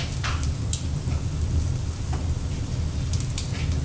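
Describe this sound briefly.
Open wood fire of pine cones, pine and holm oak logs crackling, with scattered sharp pops.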